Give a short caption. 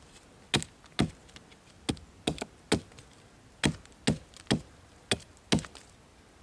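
Folding hand saw cutting through a stick in bursts of back-and-forth strokes.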